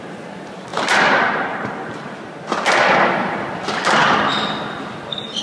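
Squash ball struck hard in a rally, four loud smacks of racket and wall about a second or two apart, each echoing through a large hall.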